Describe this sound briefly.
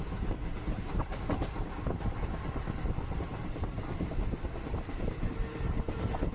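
Steady running noise of a moving passenger train heard from inside a carriage: a constant rumble and rush, with faint wheel clatter.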